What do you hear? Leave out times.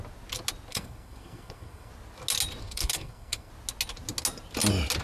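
Ratcheting truck-bed cargo bar being pumped out to length.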